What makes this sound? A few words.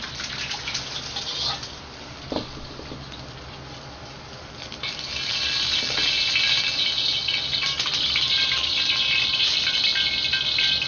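wok sizzling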